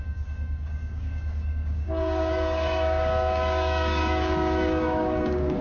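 Canadian Pacific diesel locomotive approaching a level crossing, its engine rumbling low and growing louder. About two seconds in, its air horn sounds one long blast, a chord of several notes at once, that cuts off near the end as the locomotive passes.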